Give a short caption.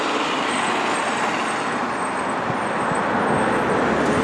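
Road traffic on a multi-lane street: tyre and engine noise that grows steadily louder.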